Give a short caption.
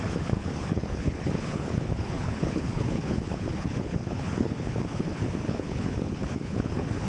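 Steady wind rumble on the microphone, mixed with the road noise of a car driving at highway speed.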